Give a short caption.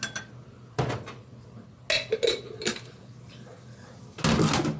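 A metal spoon clinking and knocking against a white bowl of thick soy sauce on a stainless-steel counter, in four short clusters of clicks and knocks.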